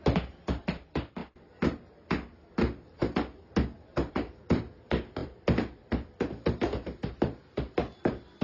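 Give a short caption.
Heavy mallets pounding a slab of sesame candy dough on a stone floor slab.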